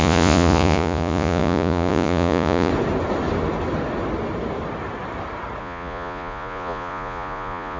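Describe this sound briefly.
Osaka Metro 30000 series subway train running past close by.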